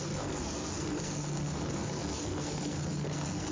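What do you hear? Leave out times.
Automatic spray painting line running: a steady mechanical hum under a constant hiss.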